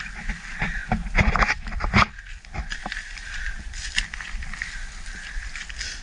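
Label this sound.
hoe digging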